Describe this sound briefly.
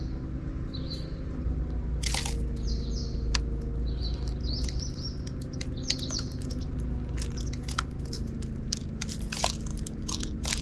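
Eurasian tree sparrows pecking seed from plastic trays: irregular sharp taps of beaks on the plastic and seeds cracking.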